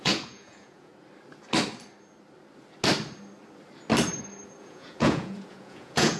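Hammer striking a small metal diary lock in a series of sharp blows, about one a second, some leaving a brief high metallic ring. The lock is not giving way.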